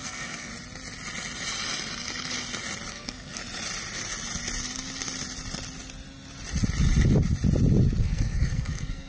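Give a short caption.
Cordless battery string trimmer's electric motor whining steadily over the hiss of its line cutting through tall grass.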